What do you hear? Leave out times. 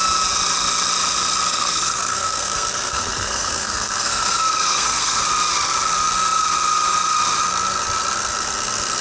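Electric motor spinning a fine wire carding wheel, running with a steady whine whose pitch dips several times as the rust-blued rifle barrel is pressed against the wheel, with the wires scratching over the metal. This is the carding stage of rust bluing, brushing off the loose oxide after steaming has turned the rust layer to black magnetite.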